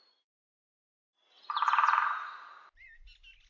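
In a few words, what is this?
woodpecker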